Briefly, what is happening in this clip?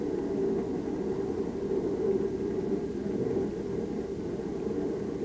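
A steady low rumbling drone, even in level, with a faint hum running through it.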